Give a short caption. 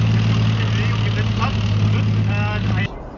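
Leopard 2 main battle tank's V12 diesel engine running with a steady low hum as the tank drives past.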